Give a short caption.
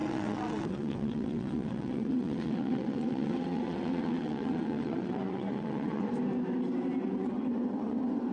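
Several autocross race car engines running hard on a dirt track.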